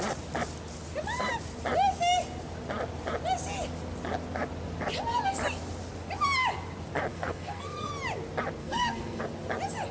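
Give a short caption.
Canada goose honking repeatedly.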